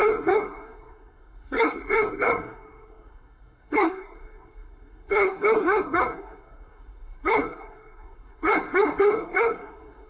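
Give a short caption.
A dog barking repeatedly: single barks and quick runs of three to five, with short pauses between.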